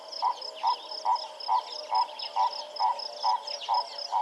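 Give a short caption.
Pulsed animal calls.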